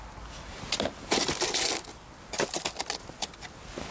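Compost mixed with perlite being scooped from a plastic tub and tipped into small square plastic pots with a plastic scoop: a run of short rustles, scrapes and clicks between about one and three and a half seconds in.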